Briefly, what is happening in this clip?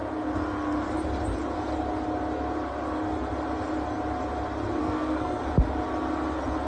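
Timberjack 230 log skidder's diesel engine running steadily.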